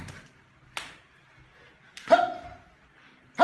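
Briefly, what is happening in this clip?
A dog barking in short, sharp barks.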